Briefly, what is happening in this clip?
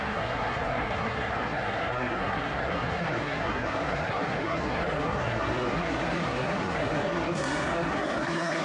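MLW MX636 diesel-electric locomotive passing close at the head of a container freight train.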